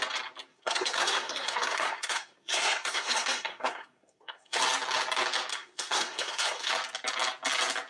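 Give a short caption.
Dry snack mix of pretzels, cereal squares, cheese crackers and peanuts pouring and being shaken out of a stainless steel mixing bowl onto a metal baking sheet: a dense, clattering rattle in about five runs with short breaks between them.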